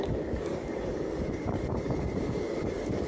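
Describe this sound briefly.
Skateboard wheels rolling over rough, cracked asphalt: a steady gritty rumble with scattered clicks and knocks, and wind buffeting the microphone.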